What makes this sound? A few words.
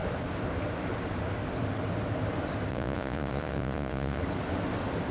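bird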